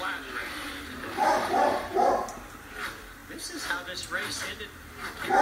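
Television sports broadcast heard through the TV speaker across a room: a commentator talking, loudest about one and a half seconds in, over a low steady rumble from the race coverage.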